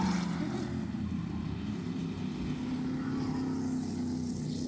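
V8 stock cars racing on an oval track, several engines running at speed together. Loudest in the first second, then easing off a little as the cars move on.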